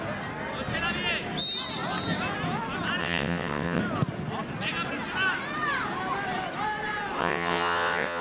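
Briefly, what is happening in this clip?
Overlapping shouts and calls from children and adults during a youth football game.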